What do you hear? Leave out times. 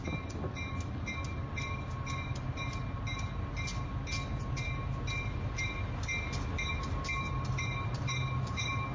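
Railroad crossing bell ringing in steady, evenly repeated strokes, over the low rumble of a diesel locomotive that grows louder as it rolls up to the crossing.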